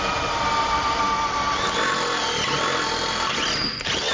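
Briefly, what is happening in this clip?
Handheld electric drill boring a half-inch hole through the metal bumper beam, its motor whining steadily under load.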